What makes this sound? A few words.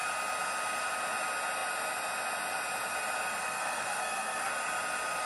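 heat gun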